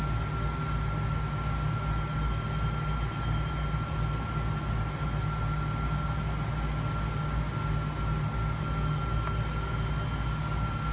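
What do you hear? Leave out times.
Steady cabin noise inside a Boeing 777-300 with Rolls-Royce Trent 892 engines, taxiing after landing: a low rumble with a steady high whine over it.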